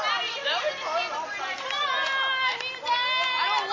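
Several people's voices talking and calling out over one another, with some high, drawn-out calls.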